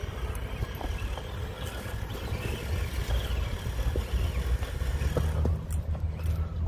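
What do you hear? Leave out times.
Two RC scale crawlers, a Traxxas TRX-4 '79 Ford Bronco and a Redcat Gen7 Pro, driving along a dirt trail: the faint whine of their electric motors and gears over the crunch of tyres and footsteps in dry leaves.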